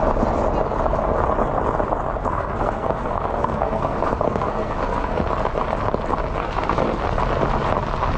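Steady rumble of a car with wind buffeting the microphone, with faint crackling throughout.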